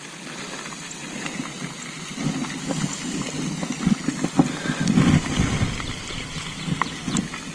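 Irregular rustling, scuffling and light knocks as a small crappie is handled and unhooked aboard a kayak. It gets busier from about two seconds in.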